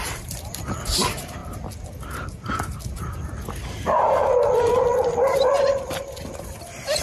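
A street dog gives one whine lasting about two seconds, starting about three and a half seconds in; it drops in pitch and then holds steady. A single sharp click is heard about half a second in.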